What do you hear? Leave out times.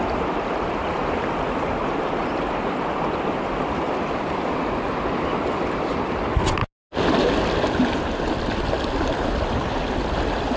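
Shallow river flowing and rippling over rocks, a steady rushing of water.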